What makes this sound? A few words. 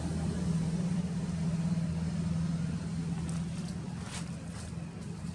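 vehicle engine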